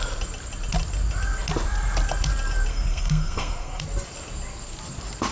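Bamboo cooking tube knocked against a stainless steel tray to shake out the cooked chicken and leaves: about six sharp knocks, roughly one every three-quarters of a second, with a longer gap before the last.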